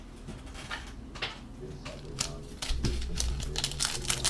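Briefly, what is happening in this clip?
Plastic foil wrapper of a football trading-card pack crinkling as it is handled.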